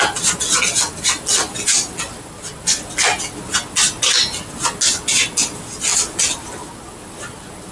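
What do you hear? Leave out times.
A deck of playing cards being handled: a long run of quick, irregular light clicks and snaps of the cards, with a couple of short pauses.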